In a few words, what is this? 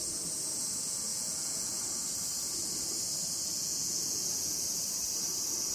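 insects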